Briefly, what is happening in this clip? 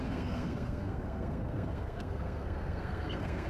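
Steady wind rush and engine and road noise from a moving motorcycle, with a few swells as other vehicles pass.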